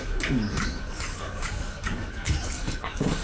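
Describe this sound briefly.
Eating sounds from a meal of snails: irregular sharp clicks and mouth smacks.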